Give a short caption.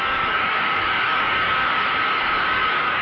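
A radio-controlled model airplane's motor and propeller running steadily at flight throttle, heard up close from a camera on the airframe: a high, steady whine over a rush of wind noise.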